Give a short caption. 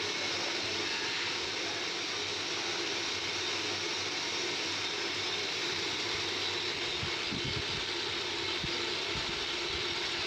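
Metal lathe running at speed, turning a steel pump part against the cutting tool: a steady machine whirr with a bright high hiss.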